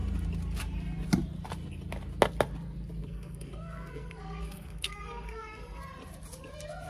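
Metal spoon knocking and scraping against a young coconut's shell while scooping out the soft flesh, with a few sharp clicks in the first half. People talk in the background from about halfway.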